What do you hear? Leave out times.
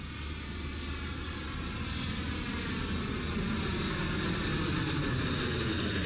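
A vehicle passing by.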